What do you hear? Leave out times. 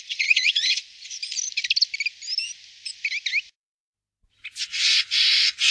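Marsh tit calling.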